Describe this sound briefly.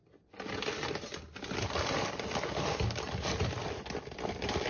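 Frozen crawfish clattering and rattling into a stainless steel pot as they are tipped and handed out of a plastic bag, with the bag crinkling. It comes in several bursts with pauses between.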